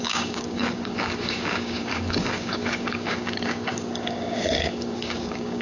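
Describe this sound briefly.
Close-miked chewing of a chocolate-dipped churro: soft crunchy clicks and mouth sounds.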